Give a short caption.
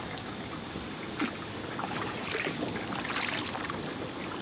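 Kayak paddle strokes.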